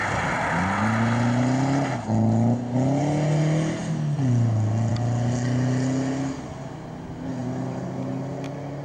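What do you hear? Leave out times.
Rally car engines, starting with a Lancia Delta Integrale, driven hard past one after another.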